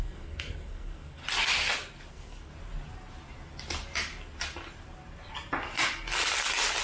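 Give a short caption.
Lego set packaging being handled and opened.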